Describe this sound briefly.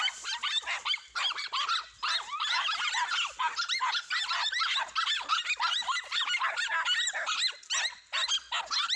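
A pack of several dogs barking and yapping at once, many voices overlapping without a break.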